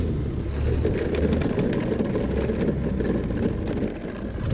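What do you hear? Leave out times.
Moped engine running under throttle, revving up and down.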